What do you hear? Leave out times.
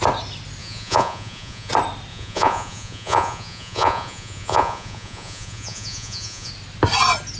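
Kitchen knife slicing garlic cloves on a wooden cutting board.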